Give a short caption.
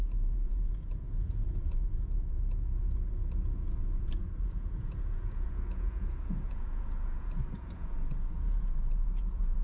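Car driving along heard from inside the cabin: a steady low engine and road rumble.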